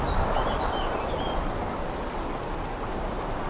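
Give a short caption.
Small songbirds chirping in short runs of quick high notes over a steady rush of wind.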